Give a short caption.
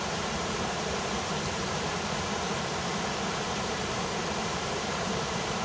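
Creek water rushing steadily over a low rocky cascade into a pool.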